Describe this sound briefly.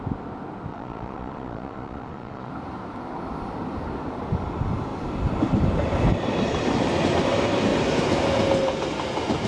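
Trains running through a small station.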